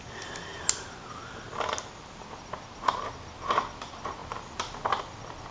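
Scattered small clicks and short rustles of hand work on a motorcycle's front end: a small hand tool, wiring and fairing parts being handled, at irregular moments over a low steady hum.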